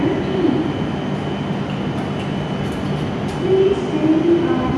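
Steady hum of a stationary E7 series shinkansen train standing at the platform, with a constant high-pitched whine. A voice-like pitched sound rises over it near the end.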